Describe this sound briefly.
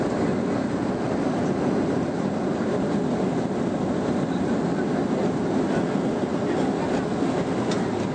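Boeing 737-800 cabin noise during the landing rollout: a steady roar and rumble as the jet rolls down the runway with its ground spoilers up, heard inside the cabin over the wing.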